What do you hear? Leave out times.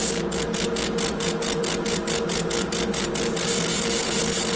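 Laser engraver at work marking a copper coin: a steady whir and hiss.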